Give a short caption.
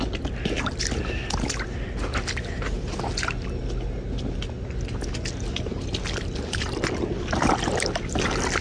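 Rubber boots sloshing and splashing step by step through a shallow muddy meltwater puddle, over a steady low rumble.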